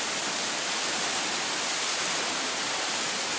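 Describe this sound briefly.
Steady dense noise of several swimmers splashing through a freestyle race, with echo from the indoor pool hall.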